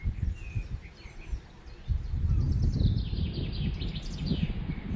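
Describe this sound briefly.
Wind buffeting the microphone, a loud uneven low rumble.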